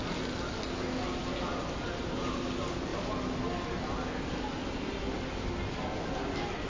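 Steady, even hiss of water spraying and splashing from a water park's fountains and slides.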